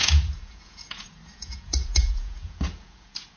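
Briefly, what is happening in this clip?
Handling noises as carbon rods and a thin plastic bowl are put down and picked up on a tabletop.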